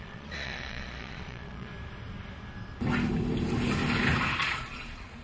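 Top-loading washing machine churning water and clothes in its drum: a low, quiet background gives way about halfway through to a sudden louder stretch of sloshing water with a motor hum, which then eases off.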